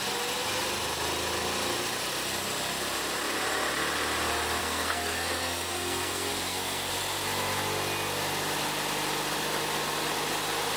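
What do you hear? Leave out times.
Electric drive motor of a tractor converted from diesel to battery power, running steadily under a power test with a whining hum.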